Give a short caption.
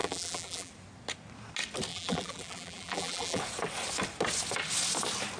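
A series of hockey shots with a Bauer Total One NXG composite stick: the blade scrapes along the ice.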